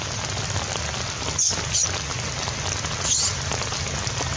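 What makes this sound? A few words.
rain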